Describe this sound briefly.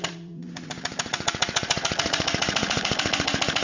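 Mesogun mesotherapy injector gun firing in a fast, even run of sharp clicks as it repeatedly needles platelet-rich plasma into the skin. The clicking stops briefly a few times.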